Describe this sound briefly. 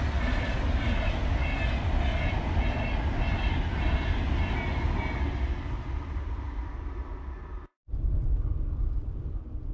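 Train passing close by.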